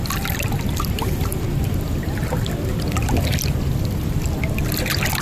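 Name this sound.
water splashing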